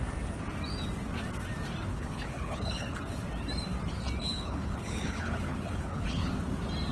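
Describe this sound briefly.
Wild birds calling: many short, high calls scattered throughout, some dipping slightly in pitch, over a steady low rumble.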